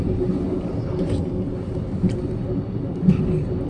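Steady rumble of a moving passenger train heard from inside a sleeper compartment, with a steady hum and a few light clicks.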